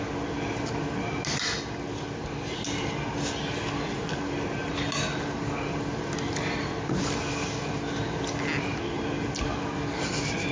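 Cutlery clicking against a plate a few times during a meal, with the sharpest knock a little past halfway, over a steady low hum.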